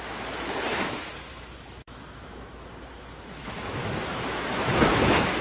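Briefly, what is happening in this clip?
Ocean surf: waves washing in.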